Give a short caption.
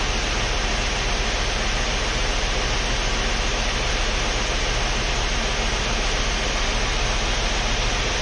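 Steady rushing noise with a low hum from a running 2016 Ford Explorer, heard at its open front end where the bumper cover is off.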